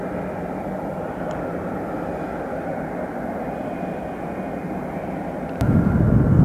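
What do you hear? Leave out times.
McDonnell Douglas MD-82 jet's rear-mounted Pratt & Whitney JT8D turbofans running at low power, a steady jet hum.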